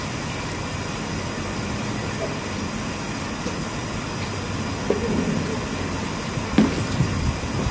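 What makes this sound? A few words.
running water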